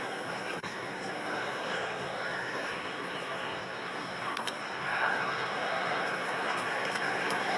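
Ballpark crowd murmur with scattered voices, broken about four and a half seconds in by a single sharp crack of a wooden bat hitting a pitched ball. The crowd noise lifts slightly just after the hit.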